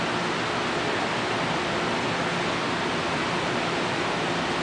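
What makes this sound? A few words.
train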